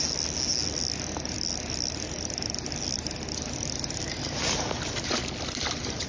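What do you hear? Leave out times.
Small spinning reel being cranked on a retrieve.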